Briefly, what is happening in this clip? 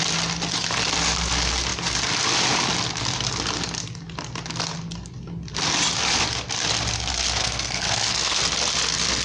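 Plastic courier mailer bag crinkling and rustling as it is pulled open and handled.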